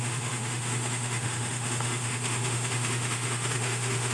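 Steady low hum with faint background hiss, unchanging throughout.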